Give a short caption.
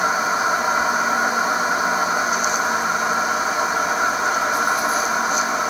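Steady hiss and hum of a car's cabin while the car rolls slowly, with no distinct knocks or voices standing out.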